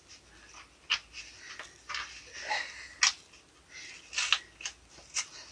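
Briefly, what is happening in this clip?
A brown cardboard mailer envelope being pulled open by hand: faint, scattered crackles, rips and rustles of card and paper.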